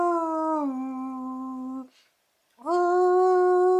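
A man's unaccompanied voice singing long wordless held notes: the first slides down in pitch and stops about halfway through, and after a short pause a new note is held.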